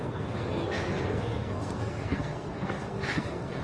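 Steady low hum and rush inside a Shinkansen car's vestibule, with a couple of faint brief soft sounds, one about a second in and one a little after three seconds.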